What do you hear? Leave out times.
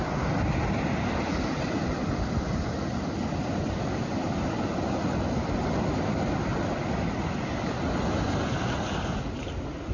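Ocean surf breaking and washing up a sandy beach and around old wooden pilings, a steady rushing wash.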